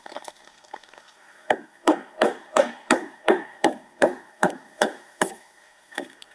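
Axe chopping into a log to cut a saddle notch: about eleven quick, even strokes, roughly three a second, each with a short woody ring, starting about one and a half seconds in, then one lighter stroke near the end.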